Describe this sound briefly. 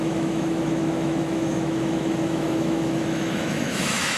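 Airbus A320neo jet engines running with a steady low hum.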